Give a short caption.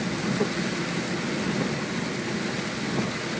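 Steady road and tyre noise inside a moving car's cabin on a wet road, with rain on the windshield.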